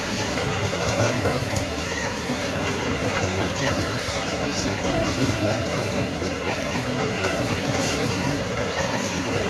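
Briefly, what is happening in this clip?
Freight train passing close by.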